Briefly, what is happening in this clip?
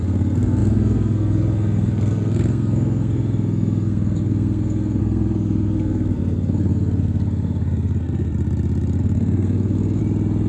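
Lifted lawn tractor's small engine running steadily while driving, its pitch dipping and rising again several times as the throttle and load change.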